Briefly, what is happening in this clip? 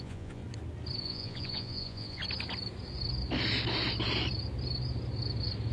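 Background soundtrack: a high, rapidly pulsing chirping, of the kind crickets make, over a low steady drone.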